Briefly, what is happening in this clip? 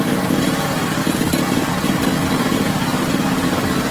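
Small engine of a water pump running steadily at constant speed.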